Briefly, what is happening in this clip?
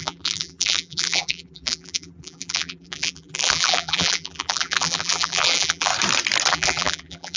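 Foil wrapper of a Pokémon Brilliant Stars booster pack being crinkled and torn open by hand.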